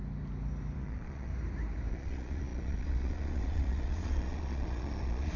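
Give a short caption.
CN freight train's cars rolling past: a steady low rumble of steel wheels on rail, with scattered sharp clicks and a faint high wheel squeal now and then.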